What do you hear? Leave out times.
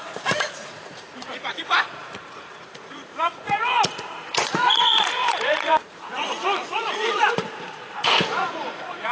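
Footballs being struck with several sharp thuds during a shooting drill, among players' shouts and calls.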